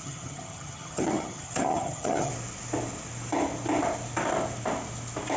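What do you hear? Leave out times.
Metal spoon scraping and tapping chopped seasoning off a plate into a metal pot.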